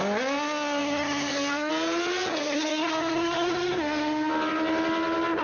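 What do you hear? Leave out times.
Nitrous-injected Suzuki GSX-R1000 drag bike's inline-four engine held at high revs.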